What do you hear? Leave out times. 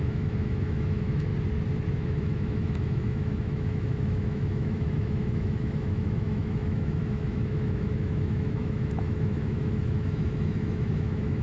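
Cabin noise of a Boeing 787-8 climbing out: a steady low rush of engines and airflow.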